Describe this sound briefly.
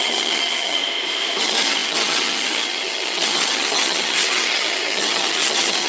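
A JR Freight container train's flat wagons passing steadily, wheels clicking over rail joints in a continuous clatter with a rumble beneath.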